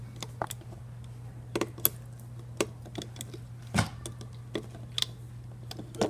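Irregular light clicks and taps from a loom hook and fingers working rubber bands over the pegs of a plastic Rainbow Loom. The clicks are uneven, with a louder one about three and a half seconds in, over a steady low hum.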